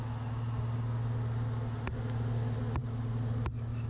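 Jeep engine idling steadily, a continuous low hum, with three sharp clicks or snaps at about two, three and three and a half seconds in.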